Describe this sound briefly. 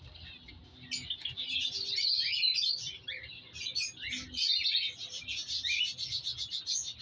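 A flock of caged cockatiels chirping and chattering, many short calls overlapping, in bursts with brief lulls.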